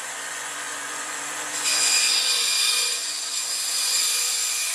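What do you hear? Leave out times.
Band saw running and cutting the edge of a knife-sheath blank.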